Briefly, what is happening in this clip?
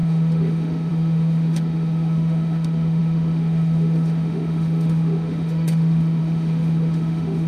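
Airbus A319 cabin drone while taxiing with the engines at idle: a steady low hum with a faint, steady high whine. A few soft clicks sound.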